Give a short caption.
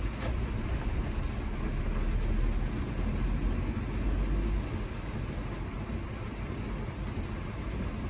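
Heavy downpour pattering on a car's roof and windshield, heard from inside the cabin, with the wipers sweeping and the car's tyres and engine running underneath.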